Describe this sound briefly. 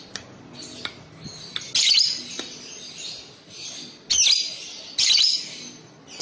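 Fischer's lovebird calling with sharp, high chirps in quick runs.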